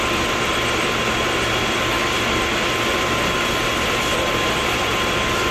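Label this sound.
machine hum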